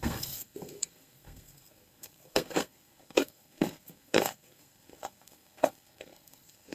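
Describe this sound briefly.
Metal spoon clinking and scraping against a glass tumbler while scooping ice cream, heard close up as irregular sharp clicks, with chewing in between.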